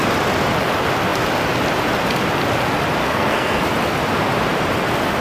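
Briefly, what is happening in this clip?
Steady rush of a river pouring over small cascades and rapids in a rocky canyon.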